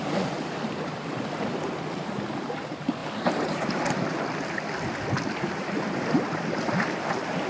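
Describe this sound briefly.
Small waves on the lake lapping and splashing against a concrete break wall, a steady wash of water with a few faint knocks.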